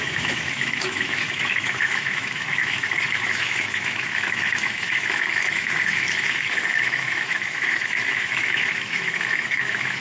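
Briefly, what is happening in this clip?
Chicken seekh kebabs shallow-frying in oil in a non-stick pan: a steady sizzle with fine crackling, and a few light clicks of metal tongs as the kebabs are turned.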